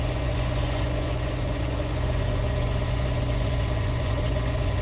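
Kubota mini excavator's diesel engine running steadily at an even speed, a low, constant hum.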